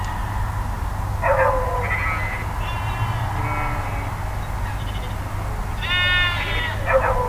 workum: berth of marina restaurant - the city, the country & me: sheep vs. road drone
berth of marina restaurant, sheep vs. road drone
the city, the country & me: july 31, 2015